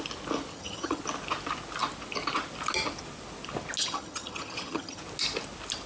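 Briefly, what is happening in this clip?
A person chewing a mouthful of mushroom curry, faint, with soft irregular mouth clicks and smacks. A few sharper clicks come as a metal spoon dips into the ceramic bowl.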